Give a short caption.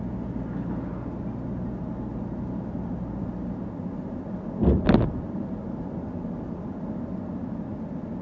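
Car cabin noise while driving on a city street: a steady low hum of engine and tyres.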